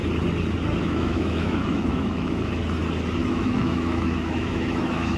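Light helicopter hovering just above the ground, its rotor and engine running steadily.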